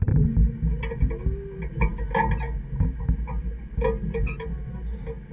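A loud knock right at the start, then scattered clicks and light metallic clinks of zipline harness and rigging gear being handled.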